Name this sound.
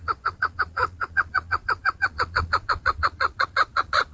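partridge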